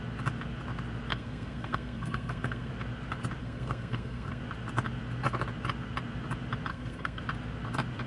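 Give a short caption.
Small irregular clicks and ticks of a hand hex driver threading screws into an RC wheel's beadlock ring, drawing the ring down to seat it over the tire bead, over a steady low hum.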